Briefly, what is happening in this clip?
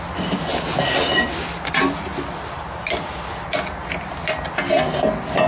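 Steel open-end wrench clinking against the brake hose fitting of a rear brake caliper as it is worked loose: a handful of sharp metallic clicks at irregular intervals.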